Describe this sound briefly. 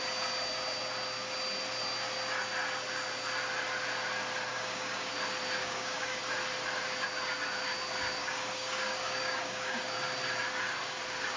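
Vacuum cleaner running steadily while its hose nozzle is drawn through a dog's fur. The motor holds one steady pitch, and the air rush wavers slightly as the nozzle moves over the coat.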